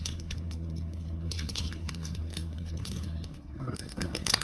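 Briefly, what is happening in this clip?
A steady low hum.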